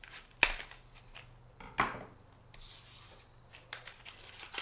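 Scissors cutting into a plastic blister pack: a sharp snip about half a second in and another about two seconds in, a brief rustle of the plastic around three seconds, and small ticks of plastic being handled.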